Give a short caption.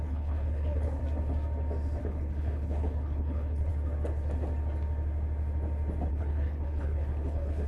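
KiHa 110 diesel railcar's engine running steadily under load as it climbs the long grade to Kuzakai pass, heard on board as a strong low drone. Occasional short clicks from the wheels on the rails come through it.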